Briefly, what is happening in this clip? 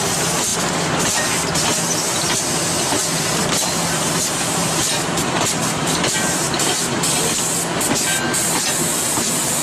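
Automatic rotary capping machine running steadily: an even mechanical hiss with a low hum underneath and faint scattered clicks.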